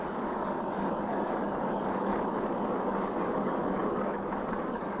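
Niva SK-5A combine harvester running while its header cuts standing grain: a steady, dense mechanical noise with a constant low hum, heard through an old optical film soundtrack.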